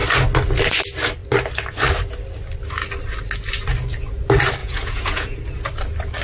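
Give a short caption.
Hands squishing and kneading glossy slime.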